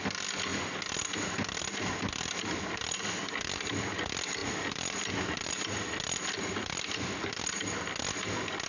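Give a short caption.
Cutaway TVS 50 two-stroke engine and gearbox being turned over by hand crank, its gears and moving parts clattering with a steady run of rapid clicks. The sound starts suddenly and keeps an even pace.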